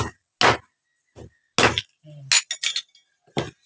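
Hammer blows knocking the fan off the end of a tile-cutter armature: three solid knocks about half a second to a second apart, then a few lighter, brighter metallic clinks.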